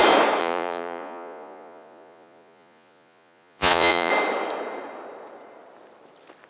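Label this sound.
pistol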